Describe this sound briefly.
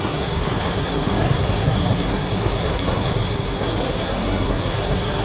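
CH-53K King Stallion heavy-lift helicopter running, its rotor blades chopping steadily over a high, even whine from its three turboshaft engines.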